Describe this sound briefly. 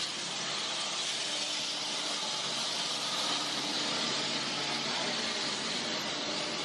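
Steady machinery noise with a running engine under a strong, even hiss.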